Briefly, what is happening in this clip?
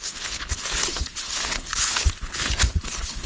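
Footsteps crunching and rustling through dry leaf litter and dead brush, with irregular low thumps from the footfalls.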